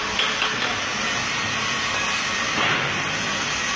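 Rapid hammer blows, about three to four a second, that stop about a second in, over a steady hiss of workshop noise. A brief louder rush of noise comes a little past two and a half seconds in.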